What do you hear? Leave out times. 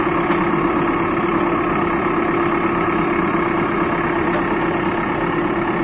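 Excavator's diesel engine idling steadily, a constant hum with one unchanging tone.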